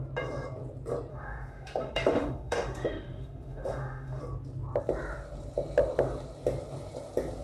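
A spatula stirring and scraping a thick tomato-onion masala around a metal pot, with irregular scrapes and knocks against the pot, while ginger-garlic paste fries in the oil.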